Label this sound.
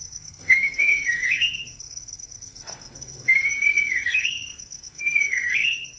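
white-rumped shama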